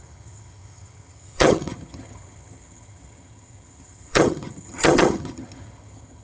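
Sunflower firework going off inside a hole in the ground: a faint fizz, a sharp bang under one and a half seconds in, then three more bangs in quick succession about four to four and a half seconds in.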